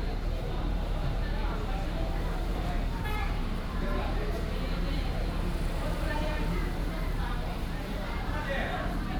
Puli Bus Station, Nantou County - In the bus station hall
bus station, In the station hall